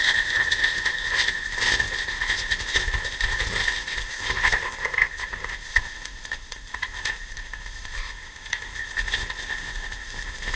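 Tiller ladder fire truck running, heard from the tillerman's position: a steady engine rumble with constant rattling and clattering, and a steady high whine through the first half.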